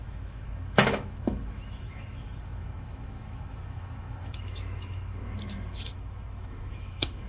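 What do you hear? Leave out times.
Small metal fishing-reel parts being handled and fitted back together during reassembly of an old Daiwa reel.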